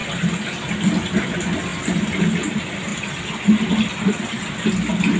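Water running and bubbling steadily, with an irregular low churning: the circulating water of an aquarium tank.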